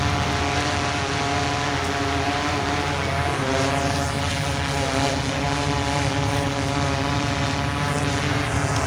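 Propellers of a small aircraft humming overhead: a steady tone with several pitches that shift about three seconds in.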